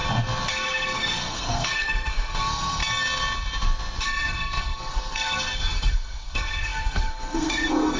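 Steam locomotive's bell ringing, a stroke about once a second, over the low rumble of the slowly moving engine. Near the end its steam whistle starts to blow, one steady low note.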